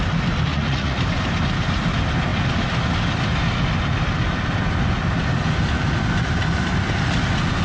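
John Deere X9 combine harvester running as it cuts wheat, a steady low drone; a faint whine joins about five and a half seconds in.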